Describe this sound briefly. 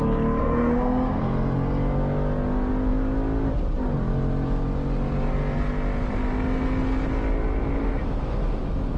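Ford Mustang's engine heard from inside the cabin while lapping a track at speed, its pitch climbing under acceleration and dropping back several times as the driver shifts and lifts for corners, over steady road and wind noise.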